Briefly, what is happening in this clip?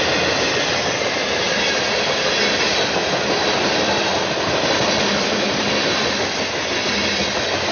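CSX freight train passing close by: the lead diesel locomotive's engine hum grows steadily louder as it approaches.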